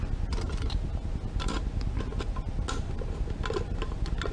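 Small screwdriver and hard plastic parts of a WPL C24 RC pickup kit clicking and ticking as a tiny screw is driven into a plastic body part. A few faint, scattered light clicks, the sharpest a little past halfway.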